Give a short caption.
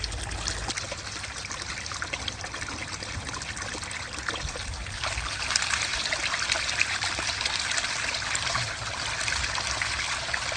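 Shallow stream water trickling steadily around a stainless steel canteen held under the surface to fill through a cotton bandana filter.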